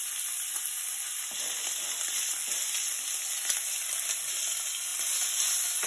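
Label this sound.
frying bacon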